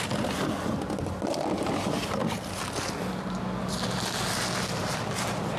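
Rustling and light knocks of bed linen and care supplies being handled, with a steady low hum setting in about halfway through.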